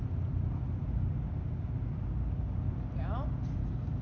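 Steady low background rumble with no distinct events, and a brief voice sound about three seconds in.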